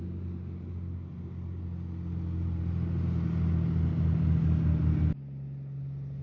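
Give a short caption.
Heavy diesel tipper trucks with trailers driving past one after another, their engines running with a steady low drone.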